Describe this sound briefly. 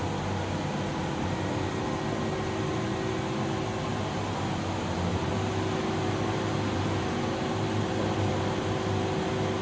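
Steady machine hum with a few faint steady tones from a powered-up You Ji YV-1200ATC CNC vertical boring mill.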